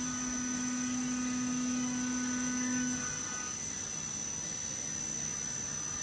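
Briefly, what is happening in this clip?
Bridgeport VMC 800XP2 CNC vertical machining center milling a part under flood coolant. A steady low cutting tone with a high whine and coolant hiss.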